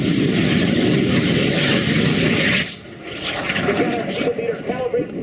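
Helicopter turbine engine of a jet-powered Polaris RZR running at full power on a high-speed run. It makes a loud jet roar that cuts off suddenly about two and a half seconds in, leaving a faint high whine that slowly falls in pitch.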